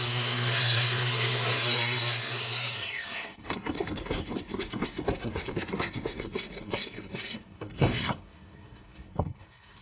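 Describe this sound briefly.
Random orbital sander with dust extraction running steadily against the edge of a solid oak stair tread, with a high whine over a low hum.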